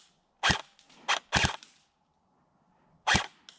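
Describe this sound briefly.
Airsoft guns firing.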